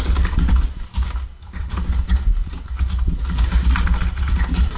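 Typing on a computer keyboard: an irregular run of key clicks as a line of code is entered.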